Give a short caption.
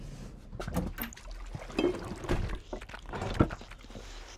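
Water splashing and dribbling, mixed with a series of small knocks and clicks.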